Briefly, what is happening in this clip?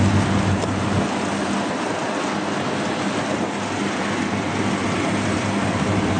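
Kubota rice combine harvester running steadily at working speed, its diesel engine and threshing machinery giving a constant low hum.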